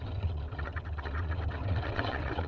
Tempelhofer Feld, Berlin - poplar leaves in wind
poplar leaves in the wind, recorded with a contact microphone.
(PCM D50, DIY contact mics)